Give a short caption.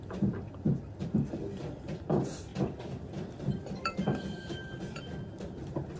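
Tableware at a meal.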